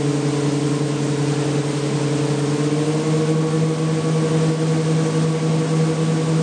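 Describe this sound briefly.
Motorboat engine running steadily at towing speed while pulling an inflatable tube, under a steady rush of noise.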